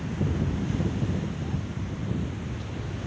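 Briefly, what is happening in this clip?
Sea waves breaking and washing up a sandy beach, with wind buffeting the microphone.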